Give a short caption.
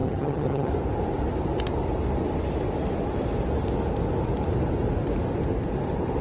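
Steady low rumble of snowstorm wind, with a faint whistle that swells and fades. Scattered sharp crackles and pops of a wood fire sit over it.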